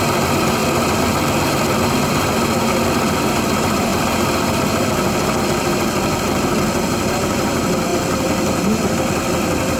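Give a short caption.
Model GWR 5600 class tank locomotive running on a rolling road.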